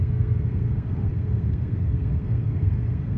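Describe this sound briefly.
Steady low rumble of a Boeing 787-8 in flight, heard inside the cabin at a window seat over the wing: engine and airflow noise.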